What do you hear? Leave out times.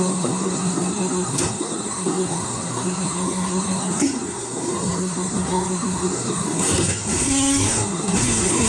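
Industrial lockstitch sewing machine running steadily as it stitches fleece, its motor humming with a rapid even stitching rhythm.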